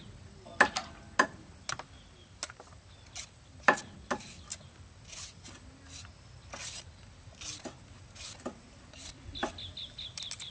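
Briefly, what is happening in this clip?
Sweet potatoes being peeled with a metal hand peeler: irregular light scraping strokes and small clicks.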